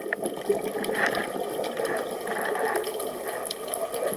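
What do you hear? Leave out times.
Scuba diver breathing through a regulator underwater.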